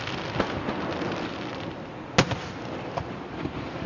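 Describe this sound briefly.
Aerial firework shells bursting in a display.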